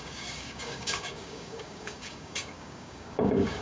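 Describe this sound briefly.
Light clicks of tools being handled.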